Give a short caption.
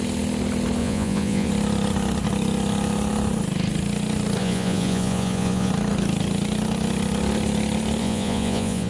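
Go-kart's small engine running as it is driven.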